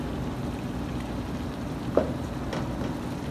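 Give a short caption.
Meat and tomato pasta sauce sizzling in a frying pan over a steady low hum.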